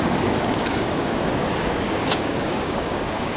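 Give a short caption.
Surf washing and breaking over the rocks of a jetty, a steady rush of waves, with wind buffeting the microphone.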